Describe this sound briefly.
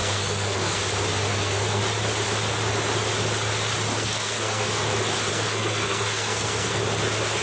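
Wind buffeting the microphone and rushing water.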